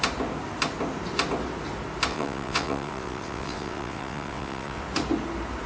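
Push buttons on a traffic signal controller's front panel clicking as they are pressed: five irregular presses in the first three seconds, then one more about five seconds in.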